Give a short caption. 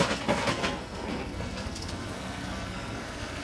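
Excavator running steadily with an eccentric vibratory ripper attachment working against a rock face, a continuous low machine drone.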